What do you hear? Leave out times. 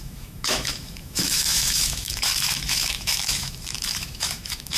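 Handling rustle: a crinkled paper sheet being slid across the table.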